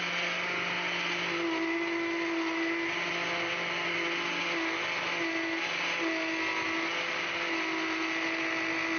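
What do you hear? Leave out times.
Stick hand blender running in a measuring jug, blitzing oats, yogurt and egg into a thick waffle batter.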